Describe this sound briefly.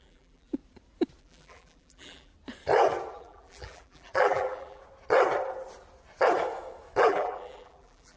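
Labrador retriever barking.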